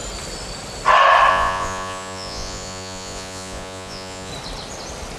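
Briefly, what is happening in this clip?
Muntjac deer barking.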